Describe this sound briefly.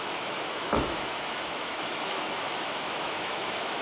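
Steady hiss of rain falling.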